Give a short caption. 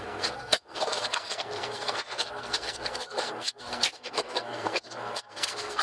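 Vinyl siding panel being handled and trimmed with tin snips: irregular plastic scrapes, rattles and sharp snip clicks, over a low steady hum.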